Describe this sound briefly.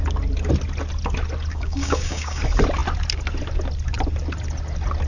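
Small waves lapping and splashing against a fishing boat's hull, with a steady low rumble underneath and scattered light clicks.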